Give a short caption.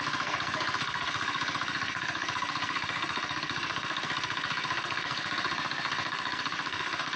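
Single-cylinder air-cooled diesel engine (Z170F, 4 hp) running steadily under load, driving a portable water pump, with a fast, even beat of firing strokes.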